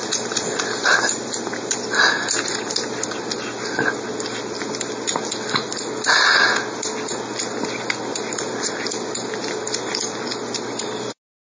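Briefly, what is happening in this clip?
A kitten crunching dry kibble from a plate: quick, irregular crunches and clicks.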